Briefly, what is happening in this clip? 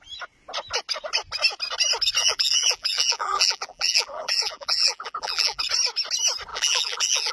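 Chukar partridges calling in a rapid, continuous run of chattering notes.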